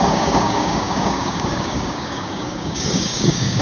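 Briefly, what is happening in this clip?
Class 313 electric multiple unit passing close by at speed.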